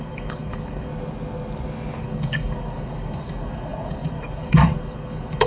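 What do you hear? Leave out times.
Scattered computer mouse and keyboard clicks.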